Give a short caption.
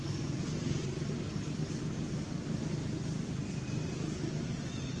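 Steady low rumble of background road traffic.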